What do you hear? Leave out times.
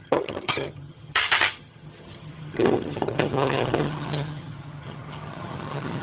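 Tools and bolts clinking: a string of sharp metal clicks and knocks as the 10 mm bolts of a Yamaha NMAX scooter's air filter box are undone with a T-handle wrench, with some scraping and rattling as the plastic box is worked loose.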